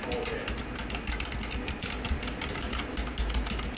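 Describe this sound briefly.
Fast, continuous typing on a Keychron K3 low-profile mechanical keyboard fitted with red switches: a dense patter of key clicks.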